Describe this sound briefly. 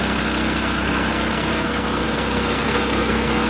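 Small gasoline engine driving a 2-inch water pump, running steadily at one speed, with water rushing through the sluice box.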